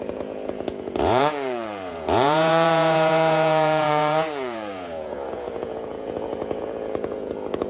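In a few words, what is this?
chainsaw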